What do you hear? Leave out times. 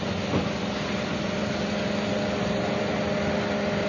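A steady mechanical hum of constant pitch, like an engine idling, over street background noise.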